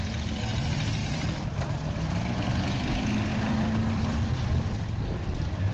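Eight-cylinder demolition derby car engines running together, one revving up slowly over several seconds.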